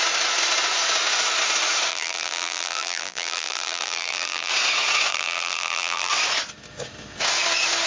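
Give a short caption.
Portable band saw cutting through steel, running steadily with the blade grinding through the metal, stopping briefly several times before starting again.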